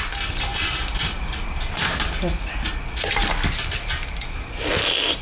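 Cooking utensils scraping and knocking against a pan, a run of irregular clicks, with a louder scrape about five seconds in.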